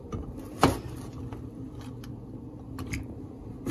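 Cooked penne pasta being tipped into a pan of creamy sauce: a few soft wet plops and clicks, with one sharper knock about a second in.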